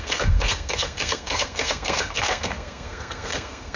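A Cosmic Tarot deck being shuffled by hand: a faint, quick run of soft card clicks that thins out after about two and a half seconds, with a single click near the end.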